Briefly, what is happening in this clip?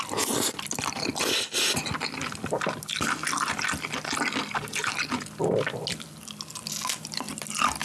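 Close-miked wet eating sounds: spicy cold buckwheat noodles (bibim naengmyeon) in sauce and broth being slurped in several long pulls, with wet chewing and mouth clicks in between.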